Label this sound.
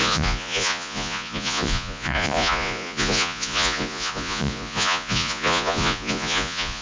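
footsteps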